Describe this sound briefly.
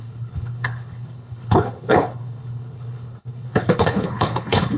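Kitchen clatter: plastic squeeze bottles and utensils knocking and being set down around a pancake griddle, a few sharp knocks and a quick run of clicks.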